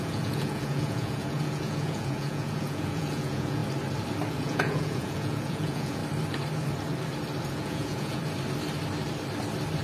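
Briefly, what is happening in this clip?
Sambar rice bubbling and simmering in an aluminium pot, a steady liquid burble, with a few sharp clinks of a metal ladle against the pot.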